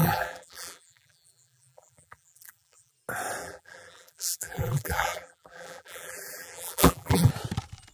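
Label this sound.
forest ambience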